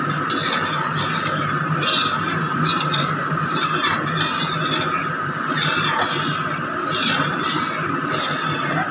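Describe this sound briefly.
A metal spatula scraping and clinking against a kadai as it spreads a little heating oil around the pan, in scattered short strokes. Under it runs a steady kitchen hum.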